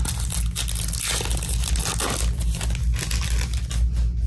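Foil wrapper of a Topps Chrome basketball card pack being torn open and crinkled by hand: a flurry of crackles and rustles, loudest at about one and two seconds in.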